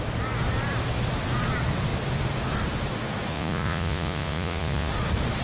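A bird calling repeatedly, about once a second, with short arched calls that fade toward the end, over steady wind noise on the microphone.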